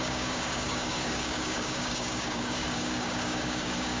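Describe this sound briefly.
MZ motorcycle engine running at a steady pace as the bike rides along, with a constant rushing noise over it.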